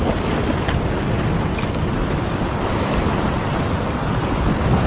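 Ocean swell surging and washing over a rock ledge, with wind noise on the microphone.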